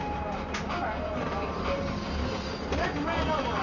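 Cabin sound of a Skywell NJL6859BEV9 battery-electric bus under way: a steady low road rumble from the running gear, with indistinct voices over it.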